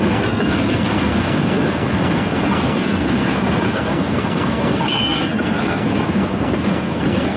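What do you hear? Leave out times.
Freight train of tank cars rolling past close by: a steady rumble of wheels with clickety-clack over the rail joints, and a few brief high-pitched squeals or clanks.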